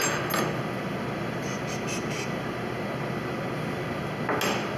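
Small brass hinges clinking as they are set down on a varnished wooden deck: two sharp clinks just after the start, a few faint ticks, then a louder clink near the end, each with a brief metallic ring, over a steady background hiss.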